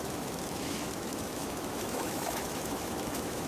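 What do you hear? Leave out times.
Wind buffeting the microphone, a steady rushing rumble.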